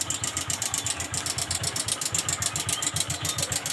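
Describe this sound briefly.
A brief loud clatter.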